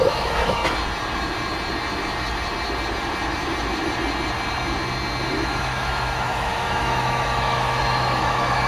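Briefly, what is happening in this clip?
A 1500-watt electric heat gun running steadily, its fan blowing with a whine of several steady tones.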